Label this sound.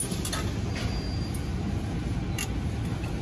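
ticket machine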